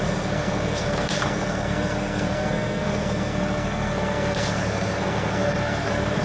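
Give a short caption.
Kioti NX6010 compact tractor's diesel engine running steadily as the tractor crawls over creek rocks, with a handful of sharp clunks and scrapes. The crunching is the tin shields on the tractor's underside scraping on the rocks.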